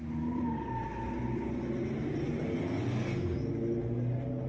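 Red Roadkill van's engine running hard under throttle as the van accelerates through an autocross run, loud, its pitch rising and falling with the throttle and dipping briefly about three and a half seconds in.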